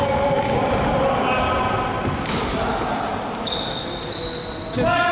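A basketball being dribbled on a gym floor, the bounces echoing in a large sports hall, under players' shouts and calls, one louder call near the end.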